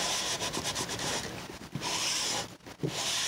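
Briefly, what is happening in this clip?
An ink pad rubbed back and forth over a painted carved rubber stamp.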